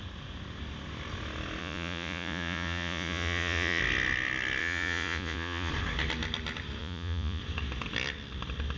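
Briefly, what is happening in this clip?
Motorcycle engine running at road speed, with wind on the microphone.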